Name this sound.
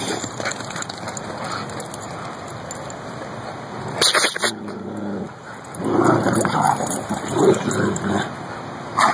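dog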